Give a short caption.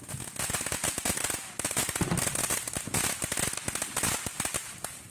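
Ground fountain firework spraying sparks with a dense, continuous crackle and a high hiss.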